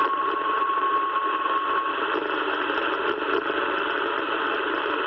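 CB radio receiver putting out steady hiss and static through its speaker between transmissions, with a steady high whistle for about two seconds near the start.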